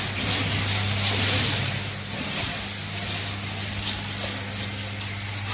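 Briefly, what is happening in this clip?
High-pressure water jet spraying against a boat's fibreglass hull, a steady hiss that swells and eases as the jet moves, over a steady low hum.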